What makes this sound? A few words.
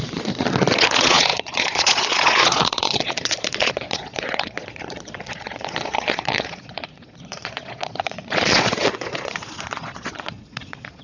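leaf rustle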